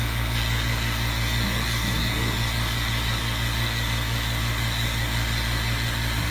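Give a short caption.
CPS VPC2SU single-stage 115-volt HVAC vacuum pump running steadily, a constant motor hum with hiss, while it pulls a deep vacuum under 500 microns.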